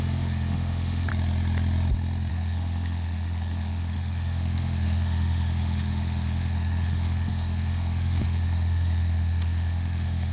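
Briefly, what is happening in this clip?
A 1940s Farmall Cub tractor's four-cylinder flathead engine running at a steady speed as the tractor drives along.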